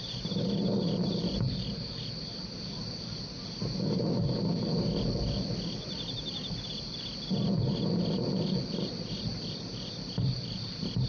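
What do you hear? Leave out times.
Fireworks shells bursting about 3 km away.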